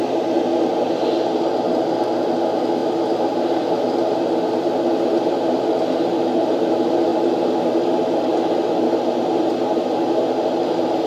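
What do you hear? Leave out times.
A steady, even background hum and hiss that does not change.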